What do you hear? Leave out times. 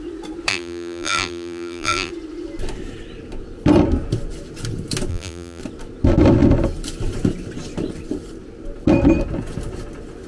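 Water running steadily into a sink, with louder splashing surges now and then.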